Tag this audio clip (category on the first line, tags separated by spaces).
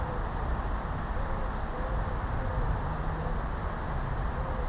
Soundscapes > Nature
raspberry-pi meadow phenological-recording natural-soundscape soundscape alice-holt-forest field-recording nature